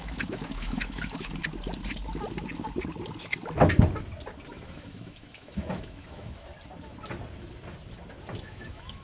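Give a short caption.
Water splashing and trickling amid many small clicks and knocks.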